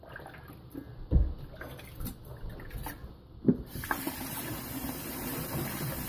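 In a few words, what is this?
water tap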